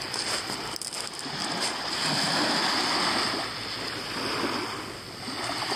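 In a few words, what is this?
sea waves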